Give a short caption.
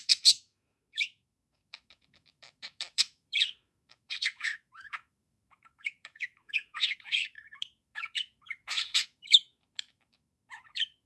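Budgerigar warbling and chattering in a stream of quick chirps, clicks and squawks broken by short pauses.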